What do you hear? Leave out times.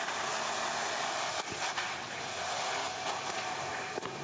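Toyota Land Cruiser SUVs drifting on wet asphalt: engine noise under a steady hiss of tyres spinning and spraying water, with a few sharp cracks.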